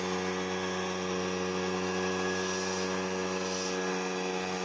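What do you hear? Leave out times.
Backpack leaf blower's two-stroke engine running hard and blasting air.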